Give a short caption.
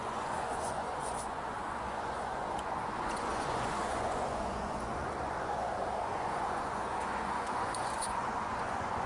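Steady street traffic noise.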